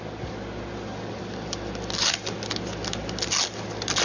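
Foil trading-card pack wrapper crinkling in the hands: three short crackly rustles, the loudest about two seconds in, with a few small clicks between.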